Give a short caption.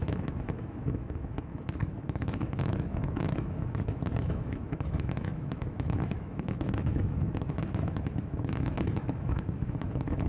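Large aerial fireworks display.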